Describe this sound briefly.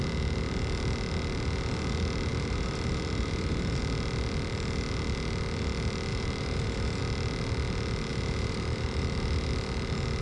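Steady low rumble with a constant whine, typical of a kayak's electric trolling motor running.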